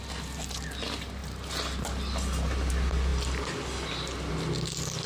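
A hand mixing cooked rice and dal on a brass plate: soft squishing with a few light clicks. A low hum stops a little over halfway through.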